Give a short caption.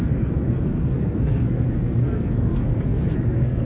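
Airliner cabin noise heard from a window seat: the steady low drone of the jet engines and airflow, with the plane circling on approach.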